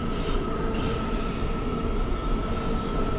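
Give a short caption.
R179 subway car running at speed through a tunnel, heard from inside the car.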